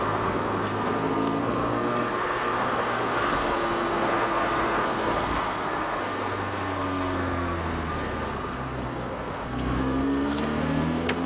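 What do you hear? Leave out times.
Mk3 VW Golf GTI 16v's 2.0-litre sixteen-valve four-cylinder engine heard from inside the cabin while driving, over steady road and tyre noise.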